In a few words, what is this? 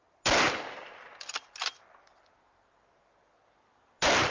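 rifle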